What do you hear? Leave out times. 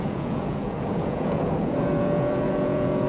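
Subaru BRZ's flat-four engine, with a catless exhaust and aftermarket header, heard from inside the cabin, pulling hard at high revs with its pitch slowly rising.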